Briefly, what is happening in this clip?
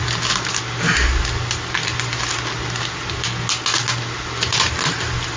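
Plastic courier mailer crinkling and rustling as it is handled and slit open with a snap-off utility knife, with scattered sharp clicks and taps.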